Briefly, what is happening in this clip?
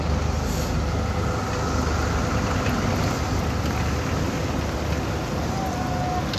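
Steady hiss of heavy rain mixed with the engine rumble of buses and cars standing in a traffic jam on a wet road.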